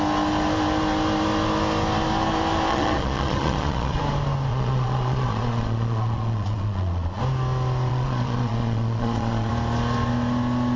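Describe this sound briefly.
BMW race car's engine heard from inside the stripped cockpit, running hard on track.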